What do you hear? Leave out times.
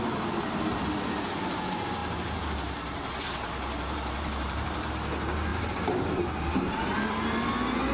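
Front-load garbage truck's diesel engine revving up to drive the hydraulic fork arms as they lift a steel dumpster over the cab and lower it again. The pitch rises and holds, drops.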